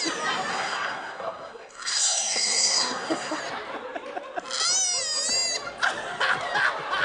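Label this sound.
koala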